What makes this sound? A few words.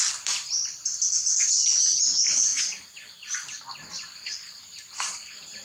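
insects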